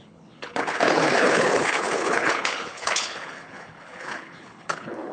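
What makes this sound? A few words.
skateboard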